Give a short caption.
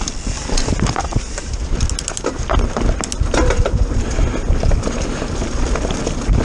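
Mountain bike rattling over a rough, leaf-strewn dirt trail at speed: tyres rolling through dry leaves, with many sharp knocks and clatters from the bike over roots and bumps over a steady low rumble.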